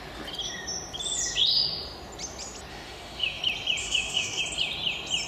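Songbirds singing in spring woodland, several songs overlapping over a steady outdoor background hiss. One loud sweeping phrase comes about one and a half seconds in, and in the second half a bird repeats the same short note about nine times, roughly four a second.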